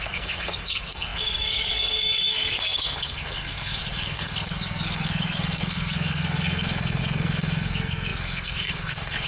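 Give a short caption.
A flock of three-week-old desi chicks cheeping constantly as they feed.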